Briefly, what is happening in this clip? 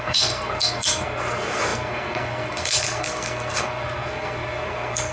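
King crab leg shell being handled as the meat is pulled out.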